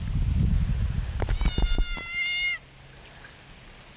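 A frightened cat meows once, a drawn-out call about two seconds in. Before it come low rumbling and a few sharp knocks.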